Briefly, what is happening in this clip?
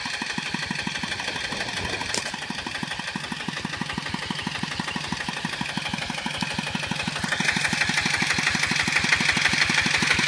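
Kubota RT140 Plus walking tractor's single-cylinder diesel engine running with a steady, rapid beat as the tractor works through paddy mud.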